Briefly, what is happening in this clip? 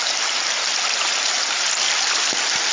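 River water rushing over and around rocks in a shallow rapid.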